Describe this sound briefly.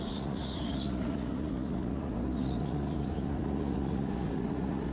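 Rental go-kart's small engine running hard, heard from on board the kart. Its note rises and falls over and over as it accelerates and lifts through the corners.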